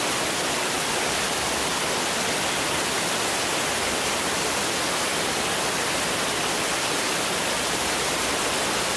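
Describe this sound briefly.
Heavy rain pouring steadily onto paving and leaves, a dense, even hiss with no thunder.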